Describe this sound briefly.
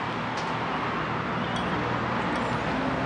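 Steady road traffic noise, with a few faint clicks of cutlery against a plate.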